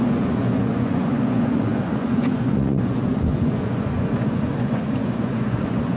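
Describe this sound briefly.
A JR 113 series electric multiple unit standing at a station platform, giving a steady low hum.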